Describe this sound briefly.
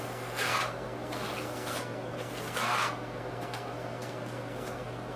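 Brush strokes spreading RedGard liquid waterproofing membrane into a wall-floor corner.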